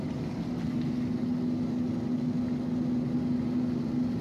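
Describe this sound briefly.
A steady machine hum with a constant low tone runs throughout, and it is the loudest thing heard. Over it, water from a hose hisses and splashes onto a corrugated rubber washing-machine hose.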